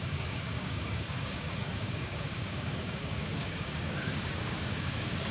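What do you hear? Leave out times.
Steady low rumble of outdoor background noise.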